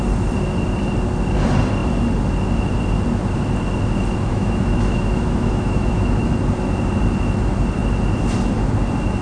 Soundscapes > Urban
Summer Night Ambience – Heat, AC Units, Sparse Traffic
A warm Georgian summer night soundscape with humming air conditioners, distant courtyard noise, and occasional passing cars. Calm, atmospheric, slightly urban. If you’d like to support my work, you can get all my ambience recordings in one pack on a pay-what-you-want basis (starting from just $1). Your support helps me continue creating both free and commercial sound libraries! 🔹 What’s included?
noise, warm, Tbilisi, summer, courtyard, AC, heat, Georgia, city, field-recording, cars, night, traffic, hum